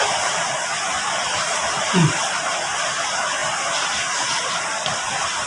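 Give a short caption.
Steady hiss of rain falling outside.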